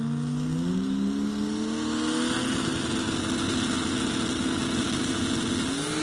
Soundscapes > Other
Wildcards Drag Race AUDIX D6, DPA 4055 Kick-Drum Microphone and Audix TM1 (Measurement Microphone) Portable audio recorder: Sound Devices MixPre-6 II Wildcards Drag Race, which took place on August 17, 2025, in Estonia, on the grounds of the former military airfield in Klitsi. I carried out several tests with different microphones and various setups. This particular clip was made using one specific configuration. Three microphones were used here, and in post-production three different pairs’ runs were combined into a single clip.